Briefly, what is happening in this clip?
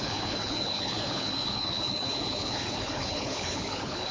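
Steady machinery noise of a running PVC profile extrusion line.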